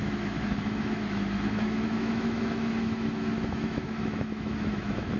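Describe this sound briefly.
Case 580 Super M Series II backhoe's four-cylinder turbo diesel engine running steadily while the backhoe boom and bucket are worked. Its pitch dips slightly a few times.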